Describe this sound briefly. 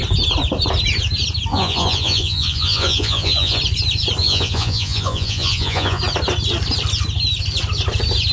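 A crowd of young poultry, Muscovy ducklings and chicks, peeping constantly while they feed, many short high falling peeps overlapping into one continuous chorus.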